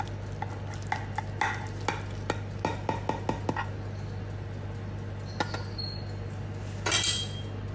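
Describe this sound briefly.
A metal spatula knocks and scrapes against a glass baking dish while a baked cheese-topped rice casserole is cut and lifted out. The taps come irregularly.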